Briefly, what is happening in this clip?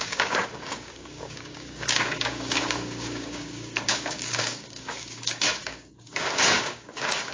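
Scattered clicks and knocks of a TV's LED backlight strips and their small plastic connectors being handled on the bench, over a steady low hum.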